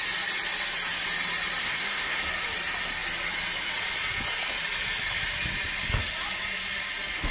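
Steady hiss of steam from a narrow-gauge steam locomotive standing at the station. Two dull low thumps come near the end.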